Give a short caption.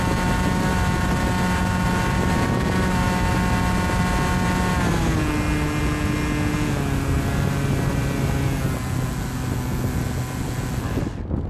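Electric brushless motor and pusher propeller of a Bixler RC plane whining in flight, heard from the onboard camera, its pitch stepping up and down several times with the throttle. Rushing air underneath.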